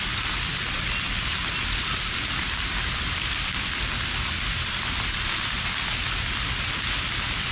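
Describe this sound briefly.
Heavy rain pouring down, a steady hiss of falling drops.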